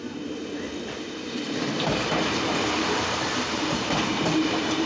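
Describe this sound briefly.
An HLB Alstom Coradia LINT diesel railcar passing close by at speed: a steady running hum that swells as it draws level.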